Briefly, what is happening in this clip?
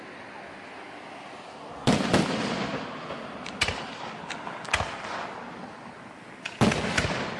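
Aerial fireworks bursting overhead: a string of sharp bangs.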